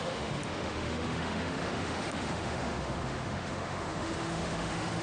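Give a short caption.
Quad bike (ATV) engine running as it rides closer, growing steadily louder.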